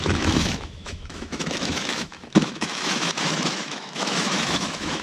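Crumpled kraft packing paper rustling and crinkling as hands pull it out of a cardboard box, with one sharp knock about two seconds in.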